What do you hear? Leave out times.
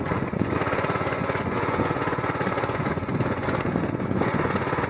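Walk-behind tractor's small petrol engine running steadily under load as it pulls metal weeding attachments through the soil.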